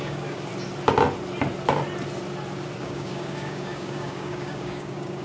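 Sardine stew simmering and sizzling in an uncovered pan over a steady low hum, with a few sharp knocks of cookware about a half to one and a half seconds in.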